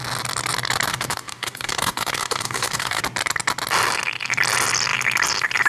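Plastic squeeze bottle of ketchup squeezed hard onto a plate of scrambled eggs: a long, continuous squirt made up of rapid wet clicks and spluttering, slightly stronger near the middle.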